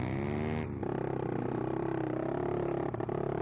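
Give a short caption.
Small single-cylinder four-stroke pit bike engine heard close up from the bike while riding, its revs rising and falling again and again as the throttle is worked.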